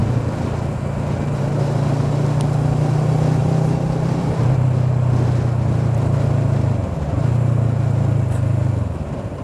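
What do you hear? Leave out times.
Motorcycle engine running under way in city traffic, with its note stepping down in pitch a few times as the rider eases off, over a steady rush of wind and road noise.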